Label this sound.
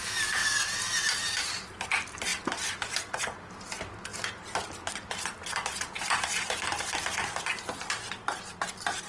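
stick blender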